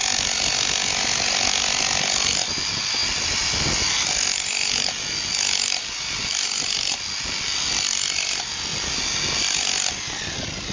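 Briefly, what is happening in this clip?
Electric rotary hammer with a chisel bit chipping concrete, a fast rattling hammering that runs nearly the whole time with small swells and dips as the bit bites and is repositioned.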